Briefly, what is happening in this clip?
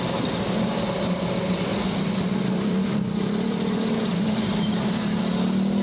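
Dense road traffic in a slow jam: many motor scooter engines and other vehicles running close by, a loud, steady engine drone.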